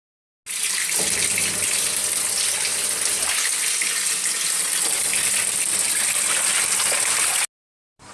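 A stream of water gushing into the wash tub of a Whirlpool semi-automatic washing machine and splashing onto a load of clothes as the tub fills. It is steady, starts about a second in and cuts off abruptly near the end.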